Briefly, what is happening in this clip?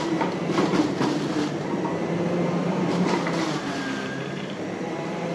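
Electric juicer motor running while carrots are juiced, its hum sagging in pitch and recovering several times.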